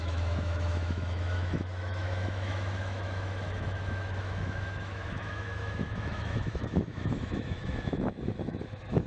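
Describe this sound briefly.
Diesel shunting locomotive running as it moves slowly along the track: a steady low engine drone with a thin whine above it and scattered knocks.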